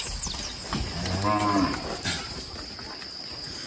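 A young bull calf moos once, a single low call just under a second long, starting about a second in.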